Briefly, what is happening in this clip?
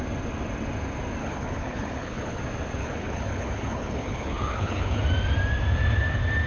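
Boeing 737-800's CFM56-7B turbofan engines running at low thrust as the airliner taxis.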